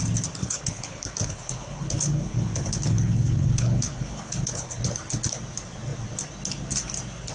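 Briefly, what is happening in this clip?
Computer keyboard typing: quick, irregular key clicks as a line of code is typed. A low hum swells and fades underneath.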